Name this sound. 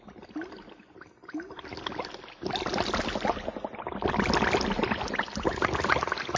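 soundtrack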